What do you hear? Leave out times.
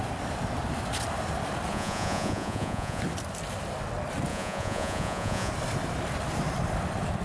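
Wind buffeting the microphone over the steady running of a small fire-rescue boat's outboard engine as it passes close by.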